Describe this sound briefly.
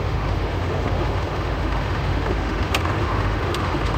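Steady low rumble of a motorboat under way.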